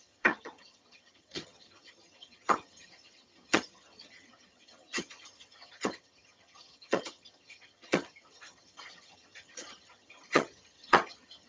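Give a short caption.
Knife chopping baby bell peppers on a cutting board.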